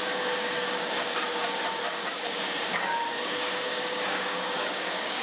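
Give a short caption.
Metal lathe running as a hand-held cutting tool turns a pressure cooker body, giving a steady dense machining noise with a held whine and a few sharp clicks.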